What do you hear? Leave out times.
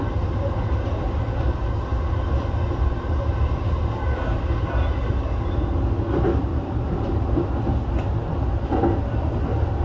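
Electric commuter train running at speed, heard from inside the leading car: a steady low rumble with irregular clicks and knocks from the wheels on the rails.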